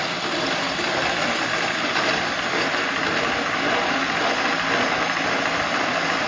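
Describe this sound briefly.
A tractor engine running steadily while a low-pressure pick-up hay baler works behind it, growing gradually louder.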